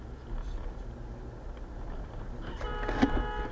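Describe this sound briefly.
Low steady rumble of a car on the road, heard through a dash camera.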